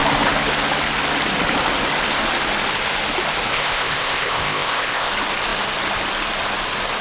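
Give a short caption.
Small waterfall spilling over sandstone ledges into a shallow pool.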